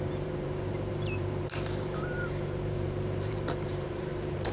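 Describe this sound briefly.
Small scissors snipping heat-shrink tubing.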